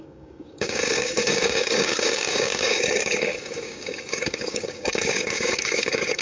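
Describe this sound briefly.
Wire-feed welder laying a weld.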